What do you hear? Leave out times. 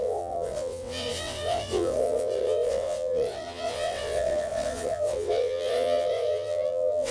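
Domestic ringneck doves cooing over and over, one coo after another with barely a pause. Higher chirping calls are mixed in, over a steady low hum.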